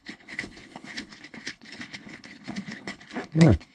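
Irregular light clicks and rattles of a wheel wrench working on the wheel nut of an RC monster truck, with the tyre and hub shifting as a stuck front wheel is worked loose.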